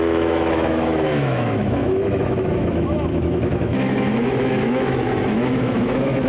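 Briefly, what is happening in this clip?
Midget race car engines revved over and over.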